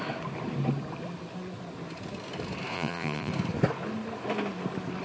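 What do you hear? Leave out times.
Background noise aboard a fishing boat at sea: a steady rush of water and wind.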